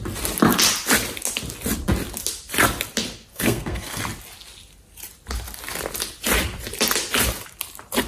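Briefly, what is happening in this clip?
A large batch of glossy slime mixed with clay, kneaded, squeezed and stretched by hand: irregular sticky crackling and clicking in clusters.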